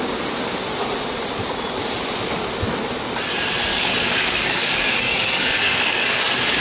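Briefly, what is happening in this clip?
Automatic ten-head cooking oil filling line and its chain conveyors running: a steady mechanical hum and hiss with a few faint clicks.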